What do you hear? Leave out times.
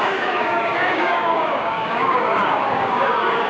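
Wrestling crowd in a hall shouting and chattering, many voices overlapping.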